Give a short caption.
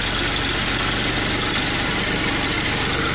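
A motor running with a fast pulsing.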